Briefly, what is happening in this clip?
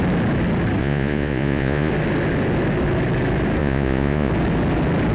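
Go-kart engine running hard at racing speed, heard loud and close from a camera mounted on the kart, a steady unbroken drone throughout.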